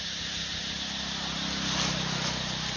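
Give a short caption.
Steady high insect drone of tropical forest, a constant even buzz.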